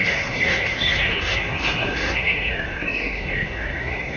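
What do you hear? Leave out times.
Birds chirping and singing throughout, quick varied calls.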